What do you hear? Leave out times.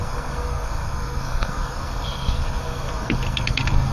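Outdoor background.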